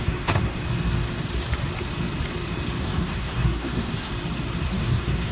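Steady low background rumble with a constant high hiss, and a faint click a little under half a second in.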